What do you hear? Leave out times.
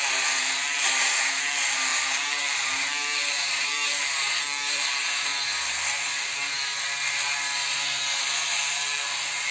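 Braun Series 3 ProSkin 3010s electric foil shaver running with a steady buzzing hum, its cutters moving over beard stubble on the jaw and neck.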